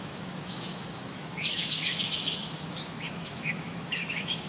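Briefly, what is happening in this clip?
Bird-like chirping.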